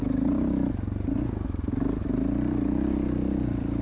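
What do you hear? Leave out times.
Yamaha Raptor 700R SE's single-cylinder engine running through a Yoshimura RS-4 exhaust, its pitch rising and falling with the throttle.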